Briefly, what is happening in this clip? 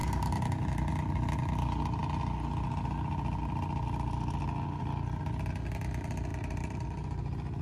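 Vehicle engines running loudly and steadily.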